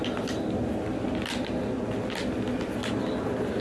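Sharp plastic clicks from handling over-ear headphones, their ear cups swivelled and folded, about five clicks at uneven intervals over a low room hum.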